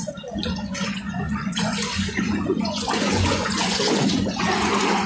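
Water splashing and sloshing as a swimmer swims breaststroke through shallow sea water, loudest from about one and a half to four and a half seconds in, over a steady low hum.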